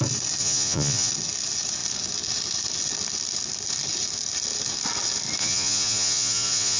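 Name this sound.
welding arc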